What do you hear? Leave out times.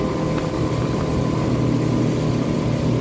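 Motorboat engine running steadily at speed while towing an inflatable tube, with water rushing past the hull.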